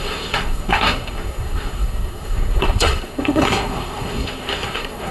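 Wire strippers working on a refrigerator's heavily insulated wires: faint scraping and handling with a few small clicks, the sharpest about three seconds in.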